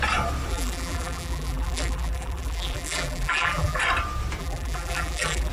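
Light, irregular metallic clicks and clinks from a flat metal strip and a vise-mounted bending jig being worked by hand. There are about eight clicks spread over the few seconds, and a few of them ring briefly.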